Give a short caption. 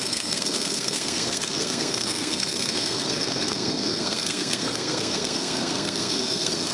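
Handheld cooking blowtorch flame hissing steadily as it sears slices of salmon on a cast-iron plate for aburi-style sushi.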